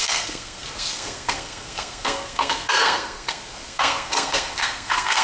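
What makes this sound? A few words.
power drill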